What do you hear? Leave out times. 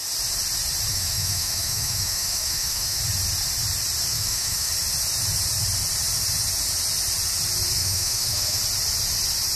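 A dense chorus of insects: a continuous high-pitched shrill that holds steady without breaks.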